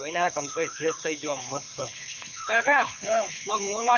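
Insects chirring steadily at a high pitch, under men talking.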